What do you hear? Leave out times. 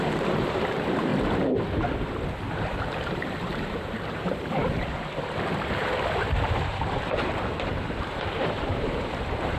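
Water rushing along the hull of a National 18 sailing dinghy under way, mixed with wind buffeting the microphone. A few sharp knocks from the boat come through it.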